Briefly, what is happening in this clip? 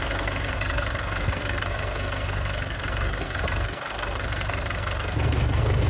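Mahindra 475 DI tractor's diesel engine running steadily.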